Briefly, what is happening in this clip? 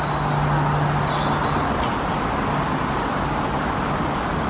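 Garden ambience.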